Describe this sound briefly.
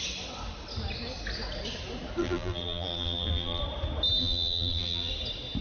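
Basketball play in a large sports hall: a ball bouncing on the hardwood court with repeated thuds, players' shoes and calls echoing around the hall.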